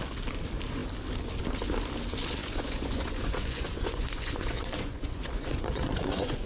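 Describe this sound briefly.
Rigid retro mountain bike ridden over a dirt trail: knobbly tyres crunching over leaves, twigs and small rocks.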